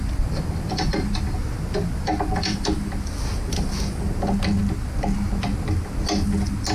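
Socket ratchet on a torque wrench being worked back and forth on a bolt, its pawl clicking in short irregular runs.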